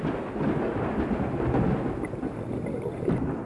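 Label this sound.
thunder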